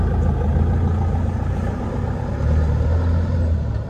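Fiat Ducato camper van's diesel engine running as the van manoeuvres out of a parking space. It is a steady low engine note that grows louder for about a second a little past halfway, then eases near the end.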